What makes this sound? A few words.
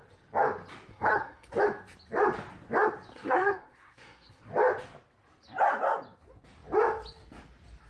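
dog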